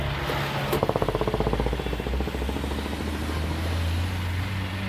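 City bus engine idling with a steady low drone. About a second in, a loud fast rattle starts sharply and dies away over a second or so.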